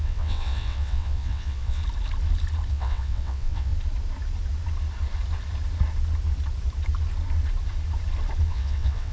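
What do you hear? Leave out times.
Water lapping and splashing against the hull of a clear kayak, with a steady low wind rumble on the microphone.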